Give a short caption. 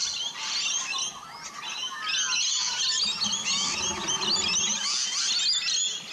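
A flock of rainbow lorikeets chattering and screeching.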